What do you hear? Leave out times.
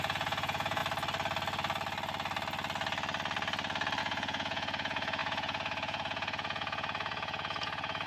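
Small engine of a walk-behind power tiller/weeder running steadily under load while its rotary tines churn the soil.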